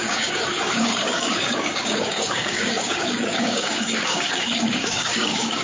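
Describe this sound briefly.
A pan of rendang sauce simmering with a steady bubbling sizzle.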